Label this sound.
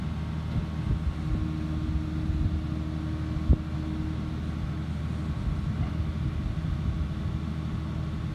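bulldozer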